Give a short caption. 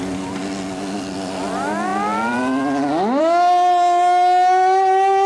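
Steam whistles blowing. A low, steady multi-tone whistle opens.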